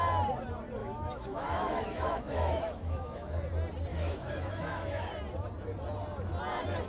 The Riverfront, BFI Southbank, London, United Kingdom - Extinction Rebellion easter 2019: Crowd reacts to arrests
Every now and again police squads about 10 strong move in to make arrests of those sitting down blocking the bridge. Individual demonstrators are read their rights and if they refuse to move carried off by their arms and legs. There is no big confrontation. It is as non-violent as can be given the circumstances. The crowd chants throughout the process. Each person is cheered and clapped as they are arrested and taken to the nearby police vans. I can only watch in admiration at their commitment and determination.